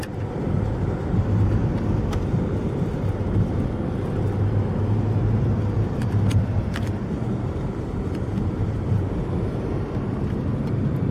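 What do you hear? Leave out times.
A car driving on a country road, heard from inside the cabin: a steady low rumble of road and engine noise, with a few faint clicks.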